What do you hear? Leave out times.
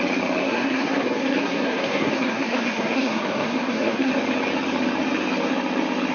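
Boat engine running steadily at a low, even speed, a constant hum with no change in pitch.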